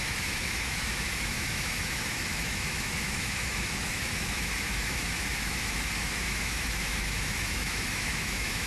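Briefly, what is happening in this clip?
Small waterfall splashing into a pond, a steady rushing noise.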